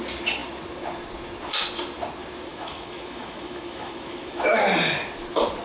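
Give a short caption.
Gym equipment clicking and knocking: scattered sharp metal knocks over a steady low hum.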